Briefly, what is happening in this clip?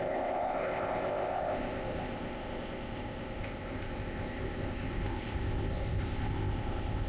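Passenger coaches rolling past with steady wheel clatter.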